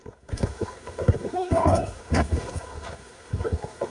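Irregular knocks and thumps, with a short voiced sound about two seconds in.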